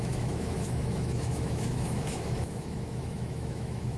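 Steady low rumble of a ship's running machinery, with a faint steady hum over it. A lighter hiss above it falls away about two and a half seconds in.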